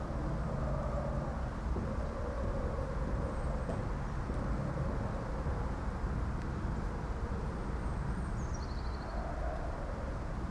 two trees, piramida - creaking with derby
creaking trees, moved by wind and accompanied with football derby sonic impression